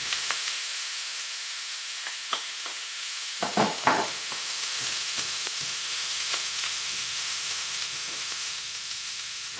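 Red and green onions with garlic and ginger sizzling in hot oil in a frying pan: a steady high hiss. A spoon stirs them, with scattered knocks and scrapes against the pan, a cluster of them about four seconds in.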